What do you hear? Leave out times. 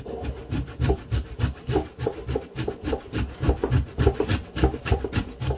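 Fresh ginger grated on a stainless-steel box grater on a plastic cutting board.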